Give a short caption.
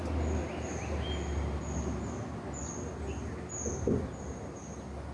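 Outdoor waterside ambience.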